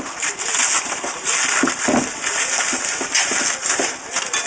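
Bubble wrap and plastic packaging crinkling as it is cut open with a knife and peeled off a packed part, in an irregular run of crackles and rustles.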